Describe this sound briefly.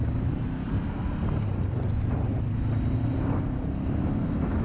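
Motorcycle engine running steadily as the bike rides along.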